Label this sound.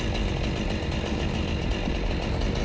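chainsaw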